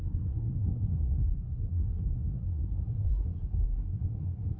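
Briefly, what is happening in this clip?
Steady low rumble of road and engine noise inside a moving car, with a few faint brief ticks.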